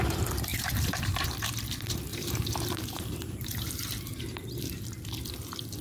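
Hands digging and squelching through wet, waterlogged mud, with scattered sharp wet clicks and drips; the sharpest one comes about two seconds in.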